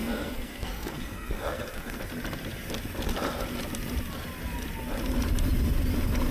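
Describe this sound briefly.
Electric mountain bike being ridden over a trail: tyre rolling noise with a steady hum and scattered rattles and knocks from the bike.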